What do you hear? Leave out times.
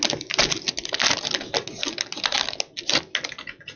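A Panini Donruss basketball card pack's wrapper being torn open and crinkled as the cards are pulled out: a run of irregular crackles.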